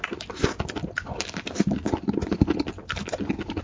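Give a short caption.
Close-miked ASMR eating sounds sped up to double speed: rapid chewing and crunching of chocolate-coated cakes and treats, a dense run of short crackles and wet mouth clicks.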